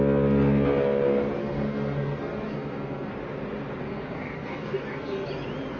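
The Queen Mary 2's deep ship's horn ends a long, steady blast about half a second in, and its sound dies away over the next second or so. After that there is the open-air background, with a few faint bird chirps.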